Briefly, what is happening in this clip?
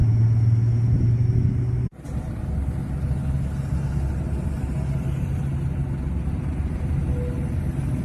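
Heavy diesel engine of a Mitsubishi Fuso trailer truck running under load as it pulls up a bend.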